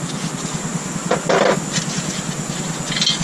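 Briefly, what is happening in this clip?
Scattered sharp metal clicks and knocks, one at a time with pauses between, from hands and tools working on the front brake caliper and hub of a car.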